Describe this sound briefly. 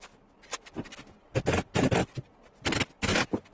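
Irregular knocks and clatter of workshop handling.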